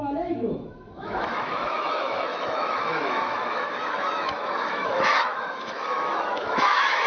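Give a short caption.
Large audience in a hall cheering and shouting.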